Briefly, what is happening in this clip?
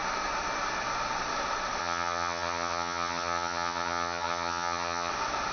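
Hot-air rework station blowing a steady airy hiss, unchanging throughout, while heating the solder joints of an HDMI port to desolder it from the board. A faint low hum sits underneath.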